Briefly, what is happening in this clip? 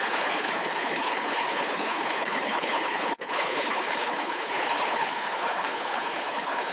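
Diesel engines of a John Deere self-propelled forage harvester and a tractor running steadily at close range.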